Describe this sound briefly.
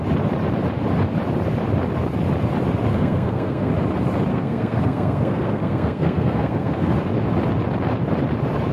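Steady wind noise buffeting the microphone at the side window of a moving tour bus, over the bus's road noise on a wet road. The sound holds level throughout.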